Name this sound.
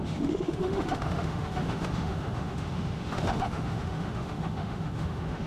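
pigeon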